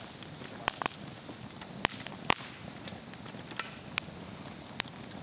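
A fire crackling, with about a dozen sharp, irregular pops over a low hiss.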